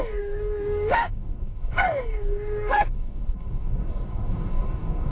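A hog call sounded twice, each a long call of about a second and a half that drops in pitch, holds level, then rises sharply at the end. A steady low rumble of the moving vehicle runs underneath.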